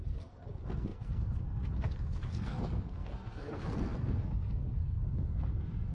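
Wind buffeting the camera microphone on an open boat at sea, a steady low rumble, with water moving against the hull and a few light knocks.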